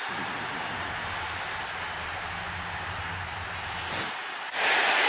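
Football stadium crowd noise with a steady low rumble. About four and a half seconds in, the crowd breaks into a sudden loud cheer as the goal-line run scores a touchdown.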